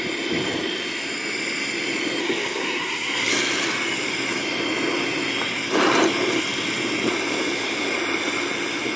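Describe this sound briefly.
Oxy-fuel torch flame hissing steadily as it heats the boss around a seized stud on a transmission housing to break the stud loose.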